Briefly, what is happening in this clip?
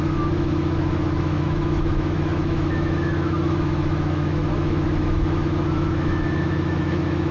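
Steady low engine drone running at a constant speed, its pitch unchanging throughout, with faint short high chirps now and then above it.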